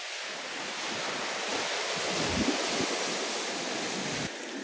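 Ocean swell breaking and washing white over a rock platform, a steady rushing surf. Wind gusts buffet the microphone with irregular low rumbles.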